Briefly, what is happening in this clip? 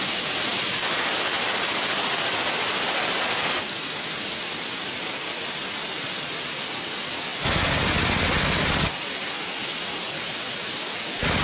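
Suppressed belt-fed light machine gun firing long, continuous strings of automatic fire, heard as a dense, unbroken rattle. The loudness steps up or down abruptly several times.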